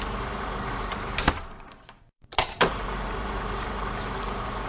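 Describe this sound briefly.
16mm film projector running, a steady whirring clatter with a low hum.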